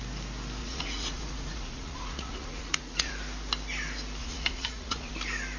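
Several light clicks and small handling sounds of a Veritas honing guide being taken apart and refitted, its straight roller swapped for the barrel roller, over a faint steady room hum.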